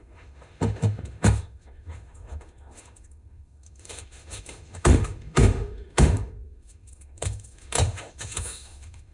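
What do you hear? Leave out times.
Kitchen knife cutting into a whole sea mullet on a wooden cutting board.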